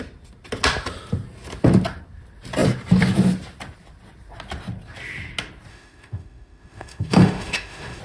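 Bottom-case clips of a Dell XPS 15 9520 laptop snapping free as a spudger is worked around the edge of the case: a scattering of sharp clicks and knocks, with a lull in the middle and the loudest near the end.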